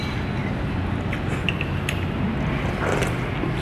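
Steady background rumble of a busy eating place. A clink of tableware rings briefly at the start, and a few light clicks follow about one and a half seconds in.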